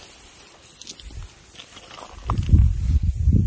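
Wind buffeting the microphone outdoors: a low, gusting rumble that comes in about two and a half seconds in after a nearly quiet stretch.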